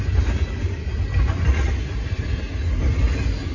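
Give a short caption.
Double-stack intermodal well cars rolling past: a steady low rumble of freight car wheels on rail, with occasional wheel clacks.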